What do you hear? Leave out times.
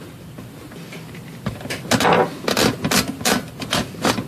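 Royal standard typewriter's platen turning.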